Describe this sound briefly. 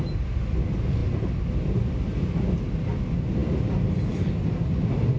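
Seoul Subway Line 4 train running through a tunnel, heard from inside the passenger car as a loud, steady low rumble.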